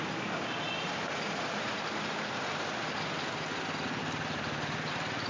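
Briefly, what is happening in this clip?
Skateboard wheels rolling on rough concrete, a steady rumble.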